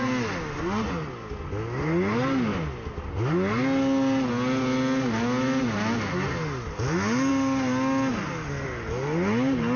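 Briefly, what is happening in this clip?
Snowmobile engine throttled up and eased off again and again while riding.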